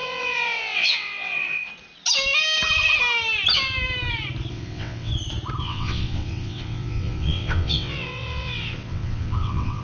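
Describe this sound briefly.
Brahminy kite calling.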